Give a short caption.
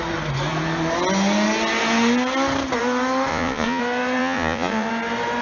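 Rally car engines revving hard on a circuit, the pitch climbing with each gear and dropping at every shift.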